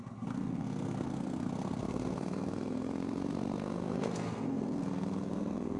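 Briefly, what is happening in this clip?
2014 Indian Chieftain's Thunder Stroke 111 V-twin running through Vance & Hines Turn Down mufflers while riding, the exhaust note rising and falling with the throttle. Louder pulls alternate with quieter stretches, and the note dips briefly several times.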